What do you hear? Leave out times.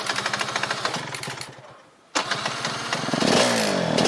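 Rotax DD2 racing kart's two-stroke engine running at speed. Its pitch climbs and drops again and again as it accelerates and slows.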